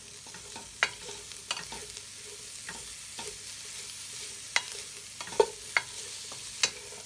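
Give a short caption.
Morels sautéing with garlic in a little olive oil in a stainless steel pot, sizzling with a steady hiss while a wooden spatula stirs them, scraping and knocking against the pot at irregular moments.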